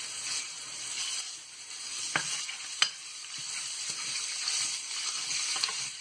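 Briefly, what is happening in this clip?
Ground pork sizzling in hot oil in a stainless steel frying pan as a metal spoon breaks it up and stirs it. A steady hiss throughout.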